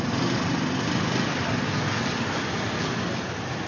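Steady rumble of street traffic with a small engine running, and a few faint light clicks over it.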